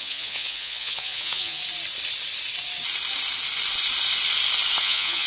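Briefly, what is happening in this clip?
Pieces of fish sizzling as they fry in hot oil in a metal kadai, with a metal spatula stirring and scraping in the pan.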